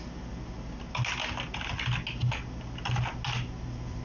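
Typing on a computer keyboard: a quick run of key clicks that starts about a second in and stops shortly before the end.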